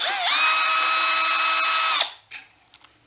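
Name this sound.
cordless driver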